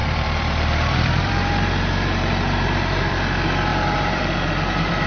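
The engine of a TYM compact tractor runs steadily as its front loader scoops into a mulch pile and lifts a full bucket.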